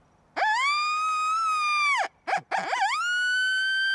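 Woodwise plastic coyote howler call blown in two long howls, each rising quickly to a held pitch; the first falls away after about a second and a half, the second is higher and still sounding at the end. A basic coyote howl that tells other coyotes "I'm here, where are you?"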